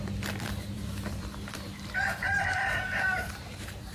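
A rooster crows once, a single call of about a second and a half, over light crinkling of a plastic nursery bag being peeled off a seedling's root ball.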